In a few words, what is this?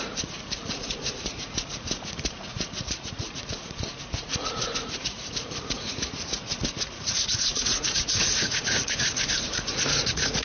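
hands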